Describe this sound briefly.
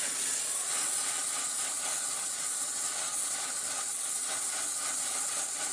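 Oxy-fuel torch flame hissing steadily as it heats the cast-iron manifold around a seized, broken exhaust manifold bolt to free it. The hiss shifts slightly in tone from time to time as the flame moves over the metal.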